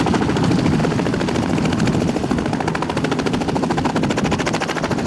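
Small two-blade piston helicopter hovering low over the helipad: fast, even rotor chop with the engine running underneath. It eases off slightly toward the end.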